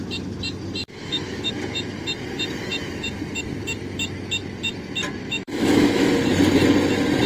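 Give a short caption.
Kubota DC-70 Plus combine harvesters' diesel engines running steadily under load in muddy, flooded paddy.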